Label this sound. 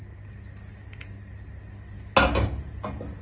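kitchen utensil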